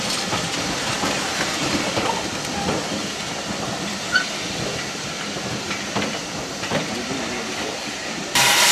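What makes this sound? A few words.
steam train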